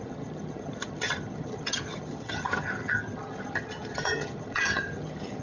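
Sharp metal clicks and clinks of a flathead screwdriver working at a pool pump motor's capacitor and wire terminals, a handful of separate ticks spread over several seconds, the strongest about four and a half seconds in.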